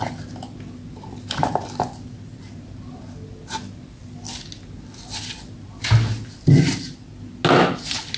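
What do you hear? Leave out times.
Coconut meat being pried and scraped out of the hard shell with a knife.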